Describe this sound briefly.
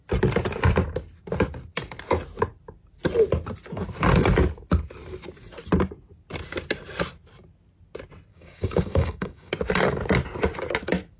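Hands handling and setting down small plastic and glass skincare bottles and jars in a plastic storage box: a string of light knocks and clicks, with stretches of rustling and sliding between them.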